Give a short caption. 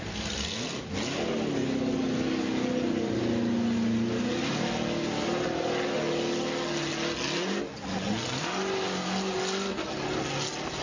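Ultra4 off-road race car engines revving in bursts as the cars crawl over rocks, the pitch rising and falling with the throttle.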